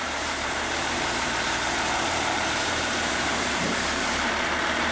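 Diesel engine swapped into a Land Rover Discovery 3, running steadily at idle.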